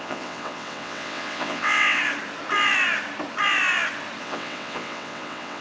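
A bird giving three harsh calls about a second apart, each dropping in pitch, over a steady background hiss.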